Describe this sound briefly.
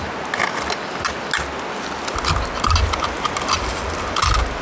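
Metal spoon clinking and scraping in a small metal camp pot of rice, with a wood campfire crackling in sharp scattered pops.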